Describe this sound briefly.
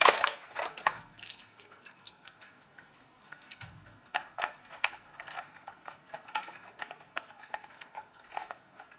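Irregular clicks, taps and clatters of a screwdriver, small screws and hard plastic parts as the screws holding an XQ Toys RC M1A2 Abrams tank's plastic turret ring gear are taken out.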